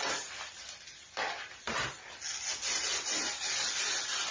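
Cardboard mailer being torn open along its tear strip: a string of short ripping and scraping noises.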